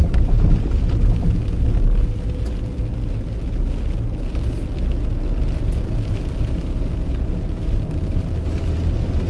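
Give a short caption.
Inside a car driving on a wet road in heavy rain: a steady low rumble of engine and tyres with the hiss of rain and spray on the windshield and body.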